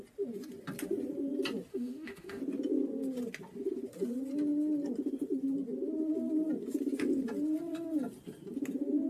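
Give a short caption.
Several rock pigeons cooing over and over in low, rounded, overlapping coos, with sharp clicks scattered among them.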